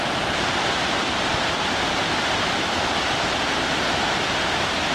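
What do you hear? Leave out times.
Steady rushing of Shiraito Falls' many cascades and the rocky river below them.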